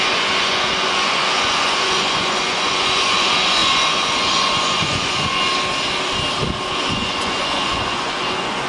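Boeing 757 jet engines at taxi power as the airliner rolls past: a steady rush with a thin, high whine.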